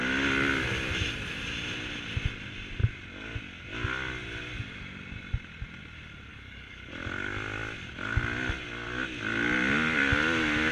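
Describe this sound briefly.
Dirt bike engine revving up and down again and again as the rider works the throttle and gears, heard from a helmet-mounted camera, with frequent knocks and clatter from the bike over the track's bumps.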